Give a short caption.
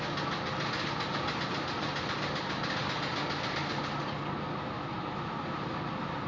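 Sewing machine running and stitching fabric, a steady mechanical hum with the needle's rapid clatter.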